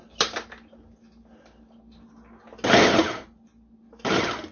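Ninja blender pulsed twice: two short bursts of the motor and blades chopping cubed raw tri-tip into ground beef, the second about a second and a half after the first, with a light click from the pitcher lid shortly before.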